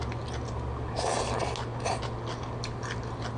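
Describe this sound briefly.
Close-miked chewing of beef tendon and pho rice noodles: small wet mouth clicks and crunches.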